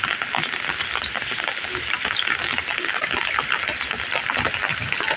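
Steady rain falling on a concrete rooftop: an even hiss with many small patters of drops.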